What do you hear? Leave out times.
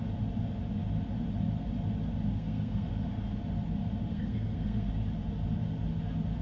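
Steady low rumble and hum in the cabin of an Airbus A350.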